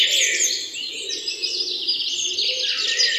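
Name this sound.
chalk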